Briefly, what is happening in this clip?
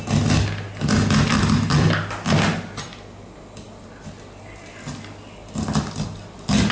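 A cleaver slicing kernels off a sweetcorn cob against a wooden cutting board.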